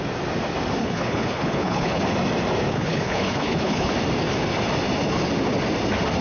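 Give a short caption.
Container freight train approaching and passing through the station at speed.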